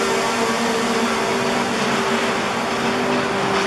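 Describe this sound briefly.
Renfe passenger train at the platform, its onboard machinery running with a steady hum on two constant pitches over an even hiss.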